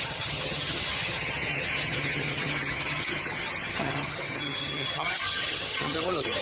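Noodles sizzling on a large flat street-vendor griddle as they are tossed and stirred, a steady frying hiss. Near the end a metal spatula clatters and scrapes on the griddle in a quick run of clicks.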